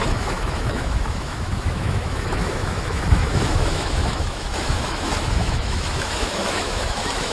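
Sea swell washing and breaking over rocks just below, with wind buffeting the microphone.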